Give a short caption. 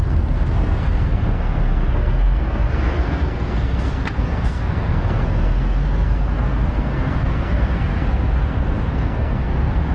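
Ganz articulated tram running on street track: a steady low rumble.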